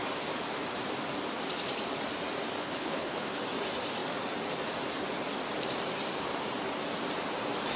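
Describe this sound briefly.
Outdoor nature ambience: a steady rushing background with several short, high-pitched chirps at intervals.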